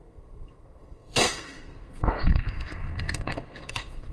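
A .22 pre-charged pneumatic air rifle fires once, with a sharp crack about one and a half seconds in. About a second later comes a louder, sharp strike followed by a stretch of noise, and another single sharp click near the end.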